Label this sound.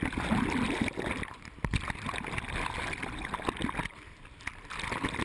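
water splashing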